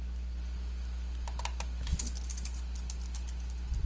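Typing on a computer keyboard: a run of light key clicks beginning about one and a half seconds in, over a low steady hum.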